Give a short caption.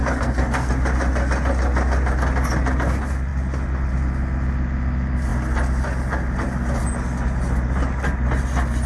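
Hyundai R55-7A mini excavator's diesel engine running steadily while the boom and arm are worked, with small clanks and rattles throughout.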